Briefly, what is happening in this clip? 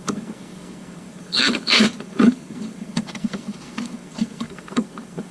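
A tool striking the wood of a plywood swarm trap box: two sharp knocks.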